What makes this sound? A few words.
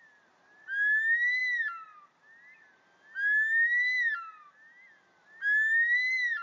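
stone-curlew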